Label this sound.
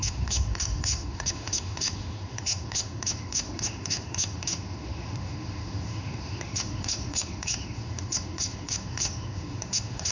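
scraping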